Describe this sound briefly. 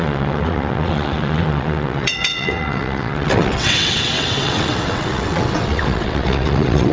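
W-class City Circle trams running on street track: steel wheels on the rails.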